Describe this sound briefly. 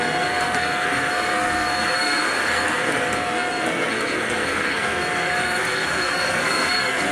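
Shark DuoClean vacuum cleaner running steadily on a tile floor, its motor whine holding one pitch, with gentle swells in loudness as it is pushed back and forth.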